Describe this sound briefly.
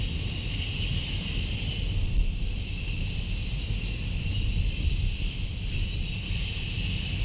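Cars of a passing intermodal freight train rolling by in a steady low rumble, with a steady high hiss above it.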